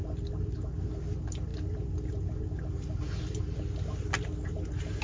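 A steady low hum, with a few faint clicks and taps near the end.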